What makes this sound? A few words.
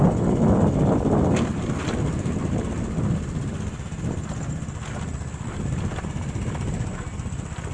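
motorcycle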